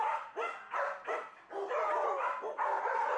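Dog barking over and over in short, pitched barks, about two or three a second.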